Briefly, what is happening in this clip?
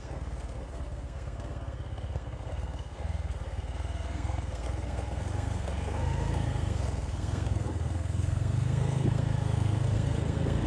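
Low, steady rumble of a ride on a small motorcycle: the engine running with wind buffeting the microphone, swelling and easing irregularly.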